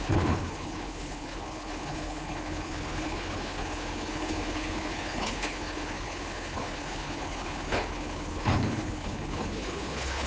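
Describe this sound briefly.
Side-loading recycling truck running with its hydraulic bin-lifting arm at work: a steady engine and pump hum, broken by about five sharp clunks as wheelie bins are lifted, tipped into the hopper and set back down.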